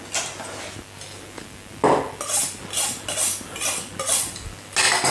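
Butcher's knife being honed on a sharpening steel: about eight quick scraping strokes of blade on steel, starting a little over one and a half seconds in.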